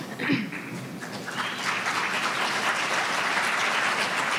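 Audience applauding, building up about a second in and tapering off near the end.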